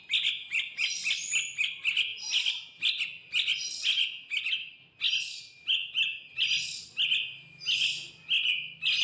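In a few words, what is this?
bulbul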